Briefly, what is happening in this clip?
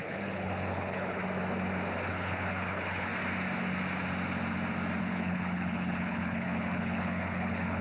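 Heavy diesel log truck engines pulling loaded trailers.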